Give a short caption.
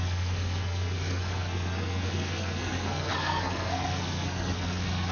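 Loud, steady low machine hum, one deep unchanging drone with a fainter overtone above it.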